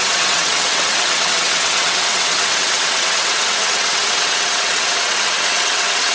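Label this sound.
engine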